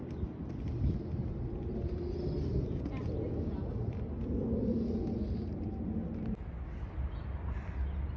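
Indistinct, muffled voices over a steady low rumble, the voices fading out about two-thirds of the way through.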